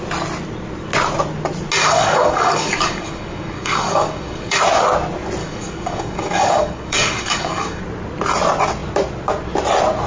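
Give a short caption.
Metal spatula stirring thick tomato pickle paste in a large metal kadai, scraping the pan in repeated strokes. A few sharp clinks sound where it knocks against the pan's side.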